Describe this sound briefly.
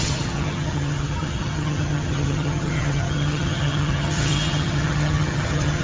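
Approaching WDP4D diesel-electric locomotive, its 16-cylinder EMD two-stroke diesel engine running with a steady low hum.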